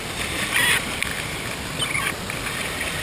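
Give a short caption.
Mallard ducklings feeding close by, with a few faint peeps over a faint steady background.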